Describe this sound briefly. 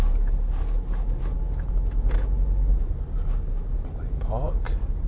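A car driving slowly, heard from inside the cabin.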